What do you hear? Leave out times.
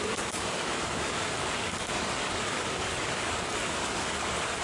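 Steady rush of a shallow stream running over rocks.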